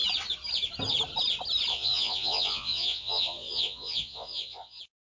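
Newly hatched chicks peeping in quick succession, several high peeps a second, over the soft low clucking of the brooding hen. The sound cuts off abruptly about five seconds in.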